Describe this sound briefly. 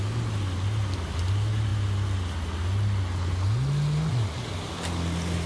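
Boat motor running at a steady pitch under the rush of water.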